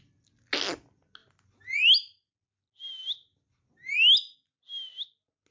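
Rose-ringed parakeet whistling a two-part phrase twice: a loud rising whistle, then a shorter level whistle about a second later. Two short breathy bursts come within the first second.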